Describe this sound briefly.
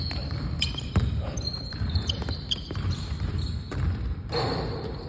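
A basketball being dribbled on a hardwood gym floor: a run of quick bounces ringing in a large gym.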